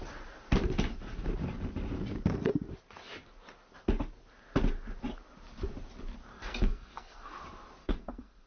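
Hand-work handling noises: a dense scraping and rustling stretch from about a half to two and a half seconds in, then a handful of separate sharp knocks and clatters.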